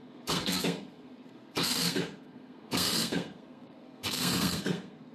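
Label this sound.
MIG welder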